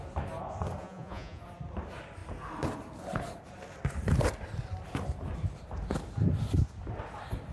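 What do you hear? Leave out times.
Boxing gloves thudding as punches land during light sparring, with feet shuffling on the ring canvas.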